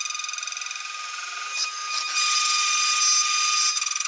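CNC router spindle whining steadily as an end mill cuts aluminium plate along a trochoidal path. About two seconds in, the cut grows louder and rougher for a second and a half, then eases back.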